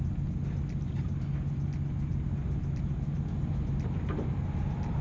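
A steady low engine hum that runs on without change.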